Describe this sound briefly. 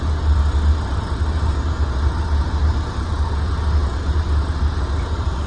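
Steady low rumble of outdoor background noise with no distinct event, fluctuating slightly in level.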